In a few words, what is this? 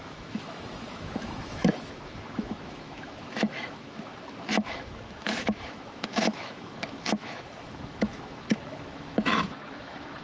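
knocks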